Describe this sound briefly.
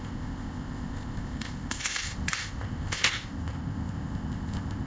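Several sharp snaps and rips of adhesive tape being pulled and torn from a roll while cardstock pattern pieces are handled, over a steady background hum.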